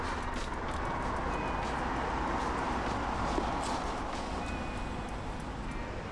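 Steady background noise of a car repair shop, with a few faint clicks from hand tools working bolts under the car.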